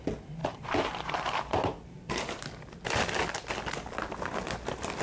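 A crinkly Flamin' Hot Crunchy Cheetos bag being handled while the crunchy snacks are poured into a bowl: scattered crackles, thicker and more continuous about three seconds in.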